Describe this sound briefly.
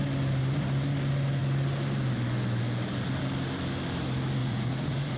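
Turbocharged diesel engine of a John Deere 5020 Pro Farm pulling tractor under full load during a pull.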